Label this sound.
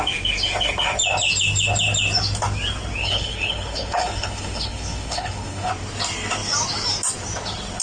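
hand tools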